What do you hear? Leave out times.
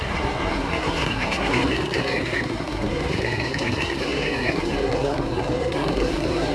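Go-kart engine running hard on a lap, its note climbing slowly along the straights and dropping away briefly several times as the throttle lifts for corners, with wind rushing over the microphone.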